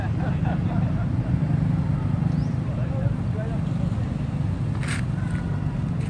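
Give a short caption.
Outdoor background sound: a steady low rumble with faint, indistinct voices of people in the distance.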